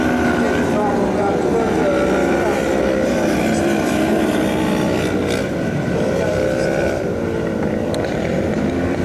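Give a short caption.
Several 500 cc kart cross buggies racing, their motorcycle engines revving up and down and overlapping one another.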